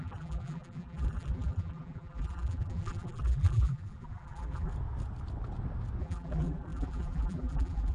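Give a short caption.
Wind buffeting the microphone of a rider at speed, a heavy steady rumble, with many irregular clicks and rattles from the bicycle throughout.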